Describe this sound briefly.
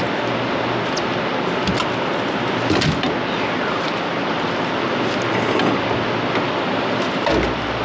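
Steady rushing noise with scattered sharp knocks and thumps against a fishing boat as a fish is netted and brought aboard.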